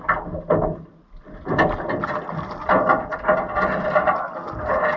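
Splashing and irregular clunks and rattles against an aluminum boat's hull as a rainbow trout is landed over the side, starting about one and a half seconds in.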